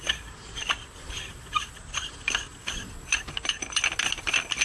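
Oil catch can being screwed back onto its housing by hand: irregular light clicks and scraping, coming thicker in the last couple of seconds.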